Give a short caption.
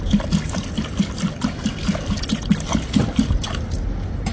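Water pouring and sloshing, with a run of quick soft splashes.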